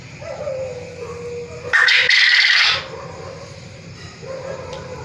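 Caged quail giving one loud, harsh call about a second long, a little after one and a half seconds in, over a faint steady background tone.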